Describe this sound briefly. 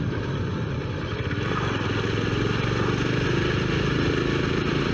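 Motorcycle engine running steadily with a low, even hum as the bike is ridden along.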